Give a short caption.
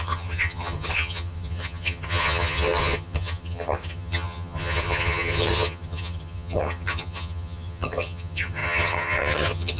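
Close-miked eating sounds: crisp crunching and wet chewing of fresh cabbage kimchi.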